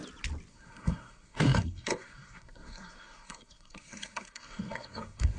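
Handling knocks on a fishing boat as a hooked bass is brought in: a few sharp knocks and clunks, the loudest a little under one and a half seconds in, with faint high chirps in between.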